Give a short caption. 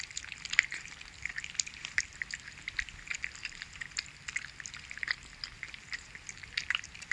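Several cats eating chunks of wet cat food in gravy from paper plates: faint, irregular wet smacking and chewing clicks.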